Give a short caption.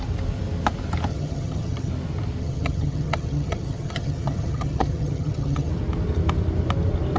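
Small hand screwdriver turning a screw into the plastic underside of a toy jeep: scattered light clicks of the tool and plastic.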